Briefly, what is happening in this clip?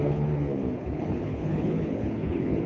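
Engine of a nearby motor vehicle running.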